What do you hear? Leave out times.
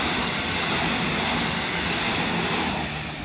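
JR 313 series electric multiple unit passing close by on the track.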